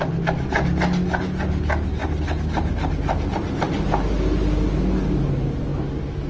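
Quick scraping strokes of one body-filler spreader's edge against another, about three a second, stripping soaked, softened body filler off the blade; the strokes stop about four seconds in. A steady low rumble runs underneath.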